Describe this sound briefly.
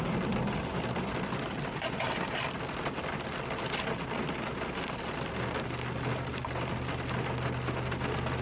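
Steady rain on a car's roof and windows, heard from inside the car, with a few brief crackles.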